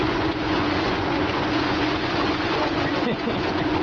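A dense mass of fish thrashing and splashing at the surface of a crowded pen, giving a steady hiss of spatter like heavy rain on water. A steady low hum runs underneath.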